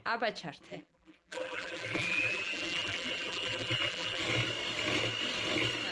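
A small electric kitchen appliance motor, a mixer or blender, switches on about one and a half seconds in. Its whine rises briefly and then runs steadily at one pitch.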